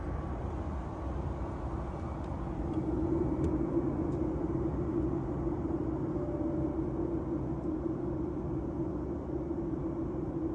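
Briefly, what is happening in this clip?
Steady jet engine and airflow noise inside the cabin of a Southwest Boeing 737 airliner.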